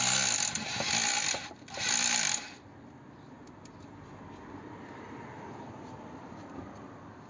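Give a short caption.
Makita rotary hammer drilling without hammer action, turning a long auger rod horizontally through soil.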